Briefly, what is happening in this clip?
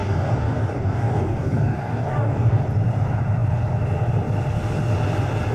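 McDonnell Douglas DC-10F three-engine jet freighter on its takeoff roll, a loud, steady low rumble of its engines at takeoff power.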